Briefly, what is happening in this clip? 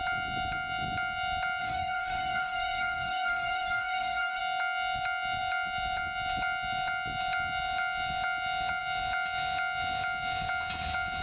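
Level-crossing warning bell ringing in a rapid, even pulse while a diesel railcar passes.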